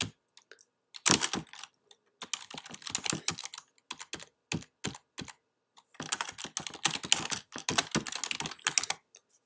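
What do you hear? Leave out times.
Typing on a computer keyboard.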